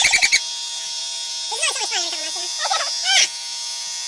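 Electric beard trimmer buzzing steadily under high-pitched, sped-up voices that chirp and warble like birds: a quick run of loud chirps at the start, then bending calls around the middle and again just before the end.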